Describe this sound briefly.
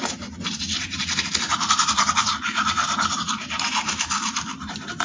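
Manual toothbrush scrubbing teeth with foaming toothpaste: a steady run of quick, scratchy back-and-forth brushing strokes.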